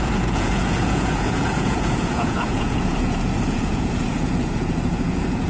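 Self-propelled corn harvester running as it drives off through the field: a steady engine and machinery noise, heaviest in the low end, easing slightly as it moves away.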